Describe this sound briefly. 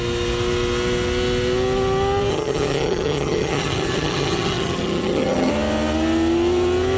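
BMW M 1000 RR's 999 cc inline-four heard on board at high speed. The engine note climbs and falls repeatedly as the bike accelerates and slows, with sudden pitch steps at the gear changes, over steady wind rush.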